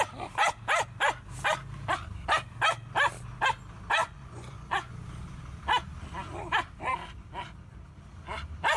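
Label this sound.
dog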